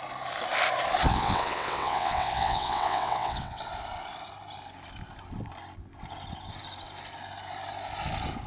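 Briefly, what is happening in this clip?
Radio-controlled rally car driving on gravel, its motor whine rising and falling with the throttle and swelling and fading as the car comes and goes.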